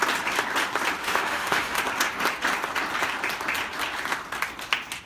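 Audience applauding: dense clapping that thins to a few last claps and stops near the end.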